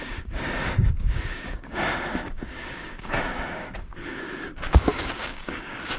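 A man breathing hard and audibly close to the microphone, in repeated heavy breaths, worn out from splitting wood by hand. There is a sharp knock about five seconds in and a louder thump about a second later.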